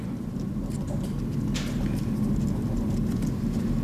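Steady low room hum with faint scratching and ticking of a pen writing on a paper form, and one brief louder scrape a little under two seconds in.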